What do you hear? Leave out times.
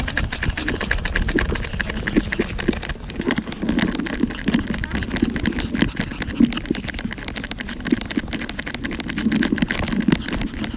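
Footsteps of people walking on pavement, with irregular knocks and rubbing from a handheld camera on a stick.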